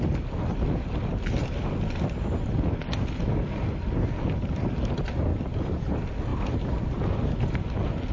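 Steady wind rumble buffeting the microphone, with a few faint short clicks.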